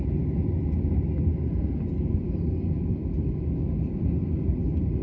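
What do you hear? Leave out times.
Steady low rumble heard inside the cabin of a Boeing 737 airliner taxiing onto the runway, with the jet engines at low taxi power and a faint steady whine over it.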